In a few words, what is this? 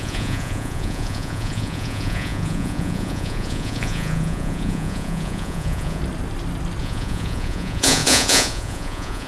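frying oil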